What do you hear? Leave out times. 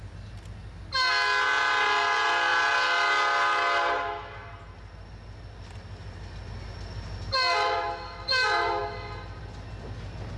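Diesel freight locomotive's air horn blowing a grade-crossing sequence as it approaches: a long blast, another long blast, two short toots.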